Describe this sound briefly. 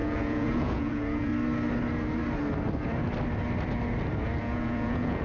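Ski-Doo snowmobile engine running hard while riding, loud and close. Its pitch rises and falls again and again as the throttle changes, over a rough rumble.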